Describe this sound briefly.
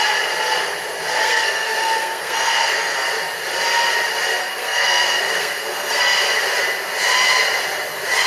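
Hand-cranked inertia starter on a 1942 Stearman Model 75's radial engine whining as its flywheel is wound up for a hand start.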